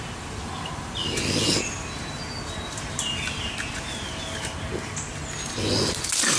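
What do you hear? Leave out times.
Small birds chirping now and then in the background.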